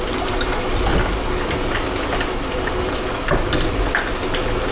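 Chicken frying in a pot of hot oil: a steady sizzle with scattered pops and crackles, and one sharper click about three and a half seconds in.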